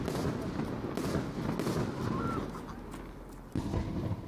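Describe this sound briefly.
Aerial firework shells bursting in quick, irregular succession: sharp bangs over a rolling low echo.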